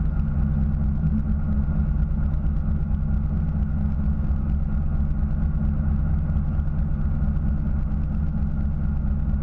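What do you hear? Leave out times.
Fishing boat's engine idling, a steady low-pitched drone that holds unchanged throughout.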